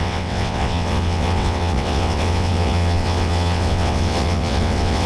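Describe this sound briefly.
Drag car's engine held at high revs with heavy hiss, as in a burnout.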